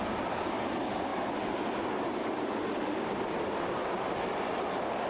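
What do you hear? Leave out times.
RS-25 liquid-hydrogen, liquid-oxygen rocket engine firing at steady thrust during a static test fire: a continuous, even exhaust noise with no change in level.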